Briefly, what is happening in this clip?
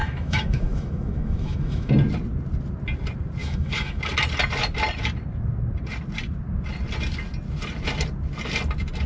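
Steel jack stands being set under the raised front of a car.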